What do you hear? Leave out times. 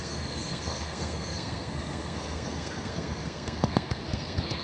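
Outdoor ambience.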